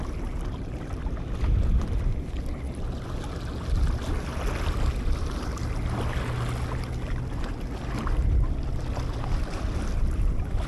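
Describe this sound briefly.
Wind buffeting the microphone over lapping water.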